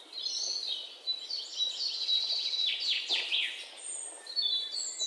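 A small songbird singing: a busy, varied run of high warbled notes and trills, with a few quick falling notes about halfway through.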